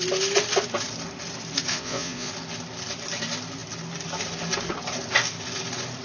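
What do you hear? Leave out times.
Wrapping paper and sticky tape being pulled and torn open by hand: irregular crinkles and sharp little snaps and clicks.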